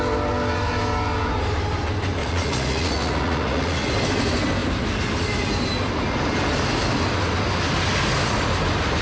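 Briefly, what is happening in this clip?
BNSF GE ES44C4 locomotives approach and pass.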